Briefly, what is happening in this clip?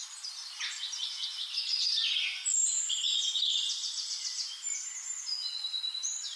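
Small birds chirping and singing.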